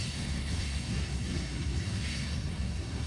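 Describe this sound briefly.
Freight train of covered hopper cars rolling past close by at a steady speed: a deep rumble of steel wheels on the rails, with repeated swells of clatter and wheel squeal as each car's wheel sets go by.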